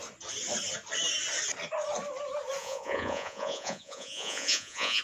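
Piglets squealing around a nursing sow, a continual overlap of high-pitched cries.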